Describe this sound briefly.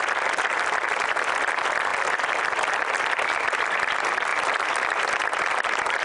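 A crowd of people applauding, steady and sustained clapping.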